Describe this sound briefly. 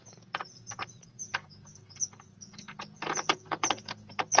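A freshly cut duplicate key being inserted, jiggled and turned in a Honda Revo Fit motorcycle's lock beside the rear wheel: a run of light metallic clicks and scrapes.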